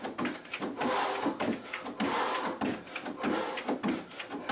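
Bare feet thumping on an aerobic step platform and the rubber floor in quick alternating hops, about two to three landings a second.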